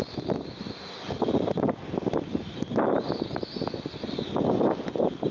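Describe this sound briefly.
Four-seat chairlift in motion.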